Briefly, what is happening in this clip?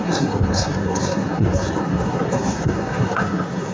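Hand ratchet tightening a bolt, with repeated faint clicks and a few sharp metallic knocks, over a steady background hum.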